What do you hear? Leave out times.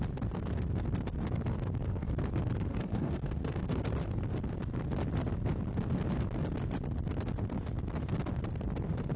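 Strong wind buffeting a phone's microphone: a steady low rumble with frequent crackles.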